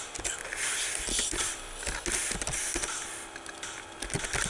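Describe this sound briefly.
Computer keyboard keys clicking in irregular runs of typing.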